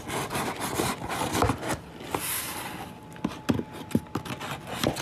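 Cardboard shipping box being handled and opened by hand: scraping and rustling of the flaps, with a sharp knock about one and a half seconds in and a run of lighter clicks and taps in the second half.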